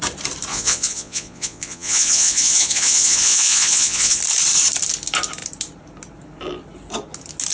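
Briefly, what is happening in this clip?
Packaging being handled and opened.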